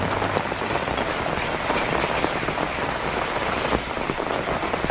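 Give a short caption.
Heavy rain pouring down steadily on the ground and surfaces, a loud, dense, even hiss.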